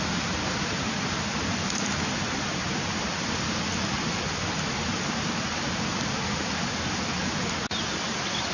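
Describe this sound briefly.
Wood campfire crackling, with a few sharp pops.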